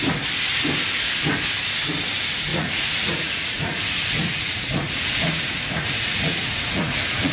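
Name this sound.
steam locomotive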